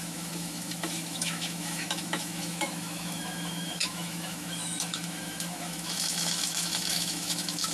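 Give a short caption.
Oil sizzling in a wok as chopped aromatics and bay leaves fry, with a wooden spatula stirring and knocking against the pan in scattered clicks over a steady low hum.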